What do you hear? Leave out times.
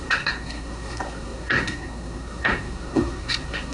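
Scattered light clicks and taps of a small glass bowl against a stainless steel stockpot as dried herbs and bay leaves are tipped in.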